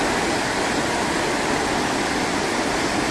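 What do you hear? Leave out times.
Steady rush of the Harajiri Falls: river water pouring over a broad rock ledge and plunging into the pool below.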